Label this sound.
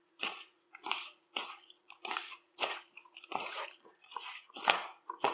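food mixing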